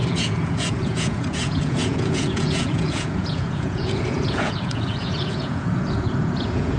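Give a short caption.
A Morgan filly's small hooves during a hoof trim.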